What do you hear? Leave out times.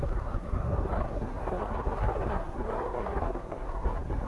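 Wind buffeting the camera microphone as an electric mountain bike rides fast along a paved trail, with a faint steady whine from the bike that rises slightly in pitch at times.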